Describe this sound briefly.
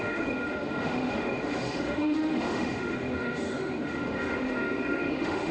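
Union Pacific freight train's autorack cars rolling steadily past, wheels rumbling and clattering over the rails.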